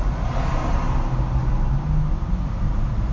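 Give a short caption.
Car alarm sounding in the street.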